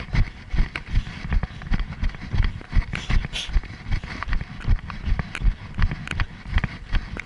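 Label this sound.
footsteps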